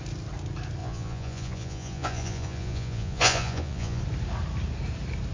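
Grilling over a longan-wood fire: a steady low hum with scattered small clicks, and one sharp knock about three seconds in.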